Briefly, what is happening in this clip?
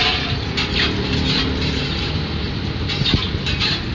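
Martabak telur frying in oil on a wide iron pan, sizzling and crackling, with a few sharp clicks of the metal spatula and turner against the pan. A steady low rumble runs underneath.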